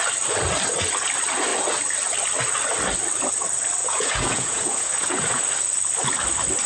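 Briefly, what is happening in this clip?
Pond water splashing and sloshing in irregular strokes as people wade and swim through it, pulling a fish net.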